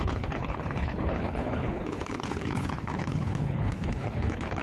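Fireworks display going off in a dense, continuous volley: many sharp cracks and pops overlapping a steady low rumble of bangs.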